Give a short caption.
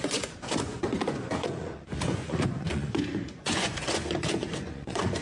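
Plastic jelly pouches and cups dropping into a plastic fridge drawer, a busy clatter of small thuds and clicks with packaging crinkling.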